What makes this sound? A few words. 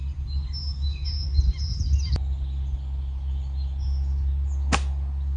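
golf club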